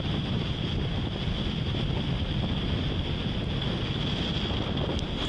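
Wind buffeting the microphone aboard a moving sailboat, over the rush of choppy water, with a thin steady high whine throughout and a few faint clicks near the end.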